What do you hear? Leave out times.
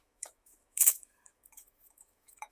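Crisp deep-fried fritter cracking as it is broken apart by hand: a sharp snap, scattered crackles.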